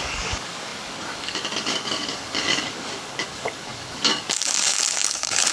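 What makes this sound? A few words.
plastic packet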